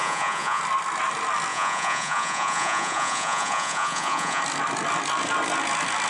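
OO-gauge model train running along the track and drawing closer: a steady mechanical clatter with an even beat of about three a second.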